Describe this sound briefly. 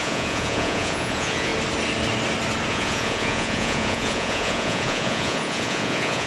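Chain-driven plate conveyor of a cardboard baler running with a steady mechanical clatter as it carries loose cardboard.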